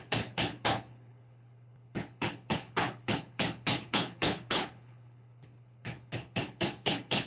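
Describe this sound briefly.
Hammer driving small ribbed nails through a bookcase's thin folding back panel.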